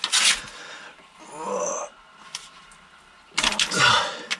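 Socket ratchet working on the top fill plug of a manual transmission: a few sharp metallic clicks, the loudest cluster a little before three and a half seconds in, between heavy breaths of effort.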